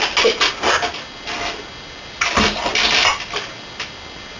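Clicks and knocks from a dog shifting on a homemade rocking wobble board: a few at the start, then a second short cluster about two and a half seconds in as the dog settles into a sit and the board rocks under its weight.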